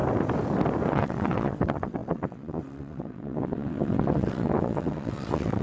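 Wind buffeting the microphone of a camera riding on a moving vehicle, gusting unevenly, over the low rumble of the ride along the road.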